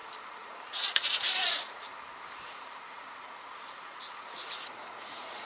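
Open-air floodplain ambience: a steady background hiss, a brief scraping rustle with a few sharp clicks about a second in, and two short high bird calls about four seconds in.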